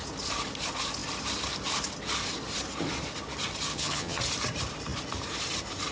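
Hand rubbing butter around the inside of a stainless steel bowl: a run of irregular rubbing and scraping strokes.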